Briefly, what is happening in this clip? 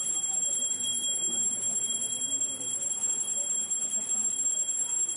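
Temple bell rung continuously, a steady high ringing with several held tones and a fast, even flutter.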